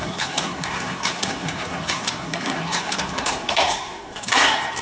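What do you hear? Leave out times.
Cowboy CB4500 heavy-duty leather stitcher, driven by a DC servo motor through a gear reducer, sewing two layers of thin (about 4 oz) upholstery leather: a rapid stitching clatter over a steady motor hum. Four short, louder sounds break into it at intervals.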